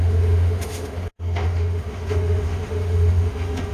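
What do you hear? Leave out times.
Dump truck's diesel engine idling, a heavy low rumble that swells and fades unevenly under a steady hum.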